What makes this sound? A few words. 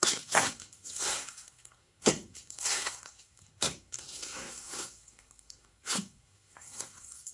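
slime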